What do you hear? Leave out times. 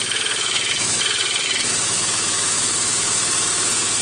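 A few light metal clicks of handling.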